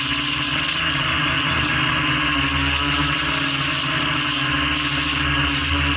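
Quadcopter's electric motors and propellers whirring steadily in flight, heard from the camera mounted on the craft, with a constant high whine over the hiss of the props.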